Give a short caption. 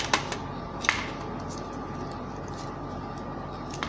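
Small clicks and clatter of hands working crimp terminals and a hand crimping tool on insulated wires.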